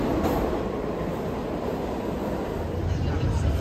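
New York City subway train running through the station: a steady rumble and rail noise. Voices come in near the end.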